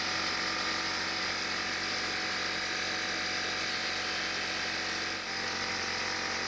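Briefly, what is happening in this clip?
Oil-free Craftsman pancake air compressor's motor and pump running steadily, filling the tank and building pressure on a test run after a leak repair.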